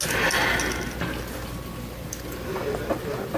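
A few faint, soft clicks in a quiet room as a jelly bean is chewed.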